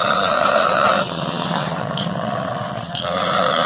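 A dog growling low and without a break at its own reflection in a mirror. The growl swells louder twice, through about the first second and again near the end.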